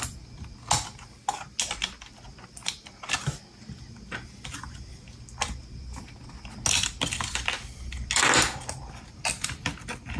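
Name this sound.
clicks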